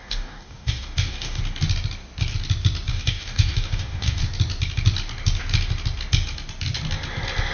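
Typing on a computer keyboard: irregular key clicks with dull low thuds underneath as code is edited.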